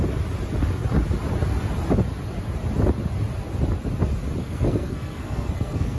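Typhoon-force wind blowing in strong irregular gusts, buffeting the microphone with a heavy low rumble.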